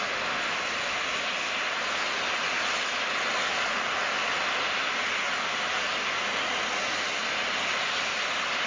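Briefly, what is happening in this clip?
Steam locomotive 35028 Clan Line, a rebuilt Merchant Navy class Pacific, standing with steam hissing loudly and steadily as it blows off.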